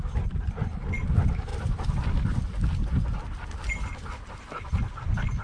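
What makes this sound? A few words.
panting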